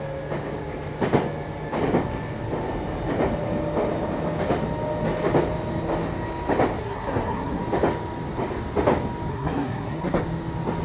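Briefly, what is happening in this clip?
Meitetsu Bisai Line electric train heard from inside the car as it pulls away and gathers speed.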